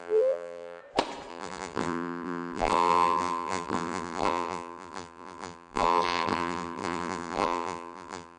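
Tennis ball being struck with a racket and bouncing: a string of sharp pops at uneven intervals, the loudest about two and a half and five and a half seconds in. A faint steady tone sits behind them.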